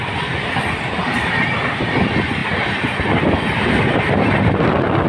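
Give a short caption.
Coaches of a passing express train running close by at speed: a steady rumble and rush of steel wheels on the rails, with scattered clacks as the wheels pass over the track.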